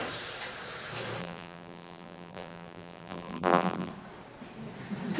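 A chair being moved and set in place beside a grand piano: a few scraping and knocking sounds on the stage floor, the strongest about three and a half seconds in and near the end.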